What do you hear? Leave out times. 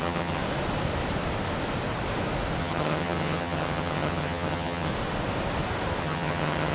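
Steady rushing outdoor noise of wind and distant ocean surf, with a low rumble from wind on the microphone.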